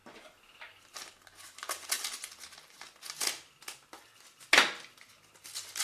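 Paper envelope being torn open and the letter inside rustled and unfolded by hand: a string of crinkling and ripping sounds, with one louder rip about four and a half seconds in.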